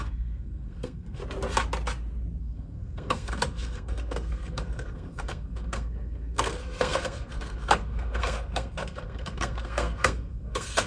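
Stacked matte black plates clacking and clinking against each other in quick runs of knocks as they are handled and pulled from a low shelf.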